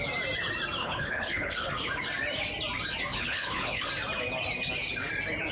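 Many caged white-rumped shamas singing at once: a dense chorus of overlapping clear whistles, sliding notes and rapid chirps and trills.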